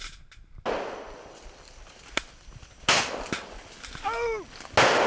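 Firecrackers going off to scare wild elephants away: a few sharp cracks, then two loud bangs about two seconds apart, each echoing as it fades.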